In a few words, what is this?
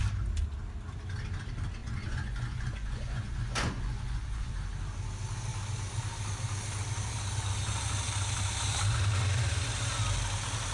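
car engine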